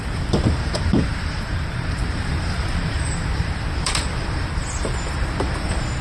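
Scattered clicks and knocks from handling the plastic housing and screws of a handheld leaf blower as it is taken apart, the loudest knock about half a second in and a quick double click near the end.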